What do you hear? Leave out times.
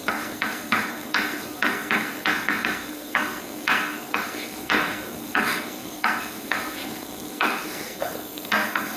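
Chalk tapping and scraping on a blackboard as equations are written: a quick, irregular run of sharp taps in short clusters with brief pauses between strokes.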